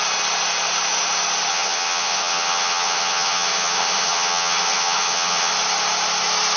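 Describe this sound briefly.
Electric router with a 3/4-inch bit running at full speed on a CNC mill, cutting along the wooden stringer of a foam surfboard blank.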